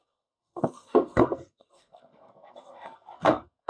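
A cardboard product box handled on a wooden table: a few knocks, then its lid sliding off with a drawn-out rubbing sound, ending in a louder knock.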